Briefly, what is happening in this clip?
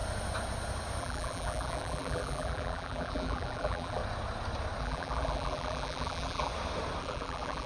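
Heavy diesel earthmoving machinery, bulldozers and dump trucks, running steadily with a deep low rumble.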